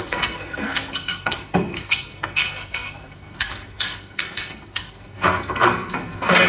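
Irregular wooden knocks and clatters from an IKEA bed frame and its slatted base being fitted together by hand, with a louder cluster near the end.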